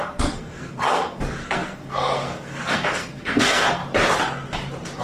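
A man breathing hard and fast through burpees without the push-up, with loud exhales about every half second to second. A couple of dull thuds from his feet and hands landing on a floor mat.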